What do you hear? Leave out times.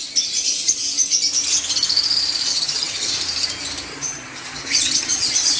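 Caged lovebirds chirping and chattering continuously with high, shrill chirps.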